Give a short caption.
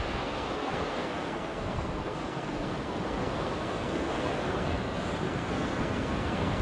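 Ocean surf breaking and washing against rocks, a steady rush of water, with gusts of wind buffeting the microphone.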